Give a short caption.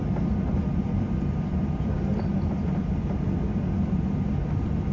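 Cabin noise inside a Ryanair Boeing 737 taxiing: the steady low rumble of the jet engines at taxi power and the wheels rolling along the taxiway, with a faint steady whine above it.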